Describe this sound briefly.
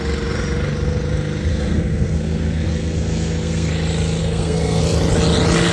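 Ford farm tractor's diesel engine running flat out under load as it pulls a weight-transfer sled, getting louder as it comes closer.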